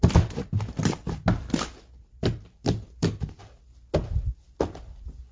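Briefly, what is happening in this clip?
White fluffy slime squished and pressed by hand, giving rapid sticky clicks and crackles that come in several loud runs with quieter clicking between.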